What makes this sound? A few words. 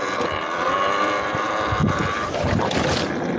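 electric motorbike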